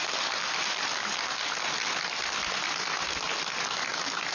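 Dense, steady applause from a large crowd of many people clapping.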